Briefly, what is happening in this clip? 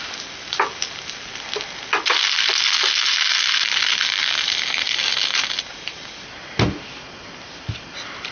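An onion being peeled and cut with a knife on a wooden cutting board: its dry, papery skin crackles and tears in quick runs, with single knocks of the knife on the board.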